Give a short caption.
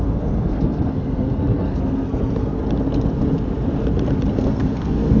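Engine running at a steady speed with wind rushing over the microphone while on the move.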